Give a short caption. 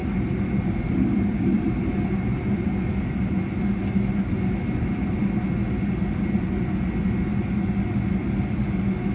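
Boeing 757-300 holding still with its jet engines at idle, heard from inside the cabin: a constant low hum with a steady high whine.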